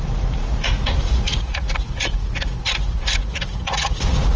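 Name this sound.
torque wrench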